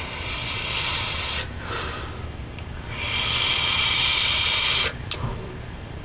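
Horizontech Vertex Plus rebuildable tank atomizer on a vape mod at 50 watts, hissing with airflow and coil sizzle as it is pulled on. There are two stretches of hiss about two seconds each, the second louder, and a short click near the end.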